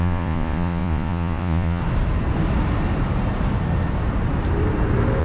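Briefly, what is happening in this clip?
Claas Arion 660's 6.8-litre six-cylinder diesel engine idling steadily.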